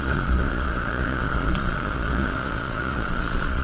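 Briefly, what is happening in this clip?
Wind rumbling over the microphone of a camera on a moving motorcycle, with steady road noise from the ride.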